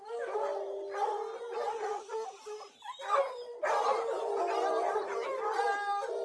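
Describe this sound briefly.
A pack of foxhounds baying together, several long howling calls overlapping one another.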